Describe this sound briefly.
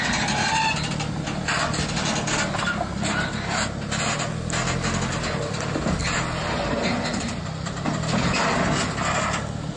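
Chevy Colorado's 2.8L Duramax diesel engine working under load as it tows a loaded car trailer up rocks.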